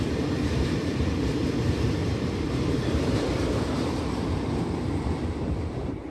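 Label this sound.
freight train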